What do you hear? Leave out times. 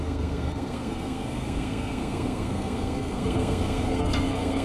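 Suzuki V-Strom 650's V-twin engine running steadily as the bike rides along a gravel track.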